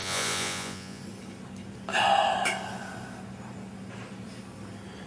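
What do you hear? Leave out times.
A man's heavy breathing.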